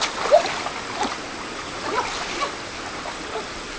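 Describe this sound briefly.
Shallow stream water splashing and dripping as someone wades and works with hands and a woven basket. There are several small splashes and plinks.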